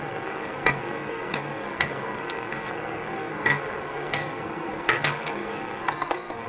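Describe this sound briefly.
Pakoras deep-frying in hot oil in a steel kadai, a steady sizzle, with a metal skimmer clinking sharply against the pan a dozen or so times as the fritters are turned and lifted out.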